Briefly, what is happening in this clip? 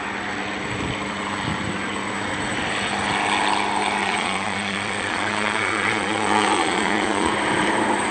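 Helicopter hovering low over the water: a steady rotor drone with a constant high turbine whine.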